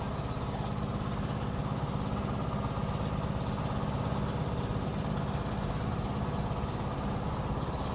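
Small engine of a wooden outrigger boat running steadily underway, a dense, even drone.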